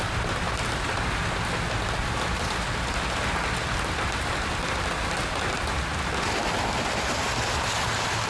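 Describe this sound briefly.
Steady rain falling on a city street, with the hiss and low rumble of traffic on wet pavement.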